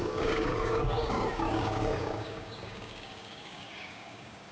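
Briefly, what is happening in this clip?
Howler monkeys roaring in two bouts.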